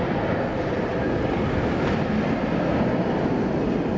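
Steady rain falling: an even rushing noise with a low rumble beneath it.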